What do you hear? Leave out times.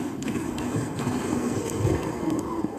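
Traxxas TRX-4 RC crawler's electric motor and geared drivetrain running as the truck pushes through deep snow.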